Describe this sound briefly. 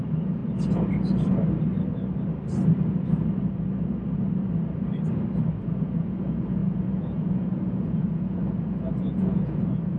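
Passenger train running, heard from inside the carriage: a steady low rumble with scattered light clicks and knocks, and people's voices in the background.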